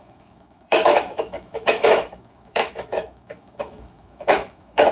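Plastic shape blocks clacking and knocking against a toddler's plastic shape-sorter box: a string of short, irregular knocks as the shapes are pushed and rattled at the holes in the lid.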